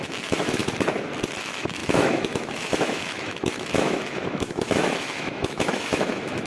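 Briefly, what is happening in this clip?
Aerial fireworks going off in a dense, unbroken run of loud bangs, one burst hard on another.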